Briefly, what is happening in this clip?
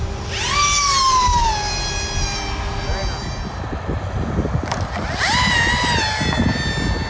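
Electric pusher motor and propeller of an SAB Avio Tortuga RC plane whining.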